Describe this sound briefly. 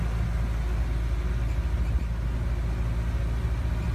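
Engine of a sightseeing tram running steadily with a low, even drone, heard from on board as it drives along.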